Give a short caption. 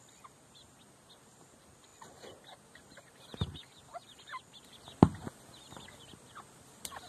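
Hens feeding, softly clucking with many short high calls. A few sharp taps stand out.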